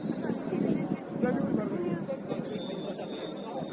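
Indistinct voices of football players calling and chattering across the pitch.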